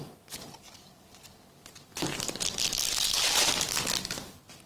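Crinkly, tearing rustle of a foil trading-card pack wrapper being handled, lasting about two seconds and starting around two seconds in, after a few light ticks of cards being flicked.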